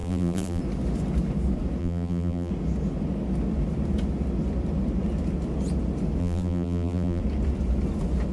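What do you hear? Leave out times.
Steady low cabin rumble of an Airbus A320 taxiing after landing, its engines at idle.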